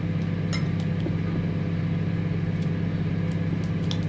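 Steady low mechanical hum, like a household appliance or fan motor running, with a few faint light clicks over it.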